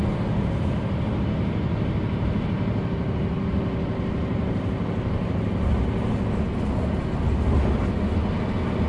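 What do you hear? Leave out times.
A 2005 Mitsubishi Fuso Aerostar PJ-MP35JM city bus running along the road, heard from inside the cabin.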